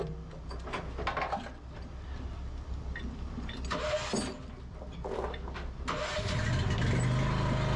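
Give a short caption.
Scattered metal knocks and clanks.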